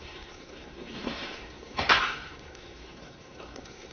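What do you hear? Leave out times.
Cooked bacon crumbled by hand over an omelette in a frying pan: a few brief dry crinkling, crumbling sounds over a faint steady hiss.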